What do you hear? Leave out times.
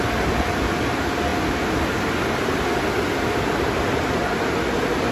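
Automatic car wash tunnel at work.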